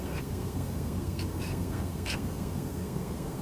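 Felt-tip marker drawing on paper: a few faint, short scratchy strokes, the clearest about two seconds in, over a low steady room hum.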